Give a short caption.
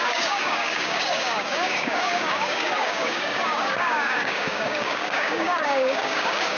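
Indistinct chatter and calls from a group of children's voices, overlapping and high-pitched, with no clear words.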